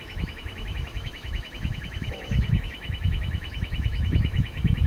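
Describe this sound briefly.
Wooden hive frames being handled on a Langstroth hive body, giving low, irregular knocks and bumps.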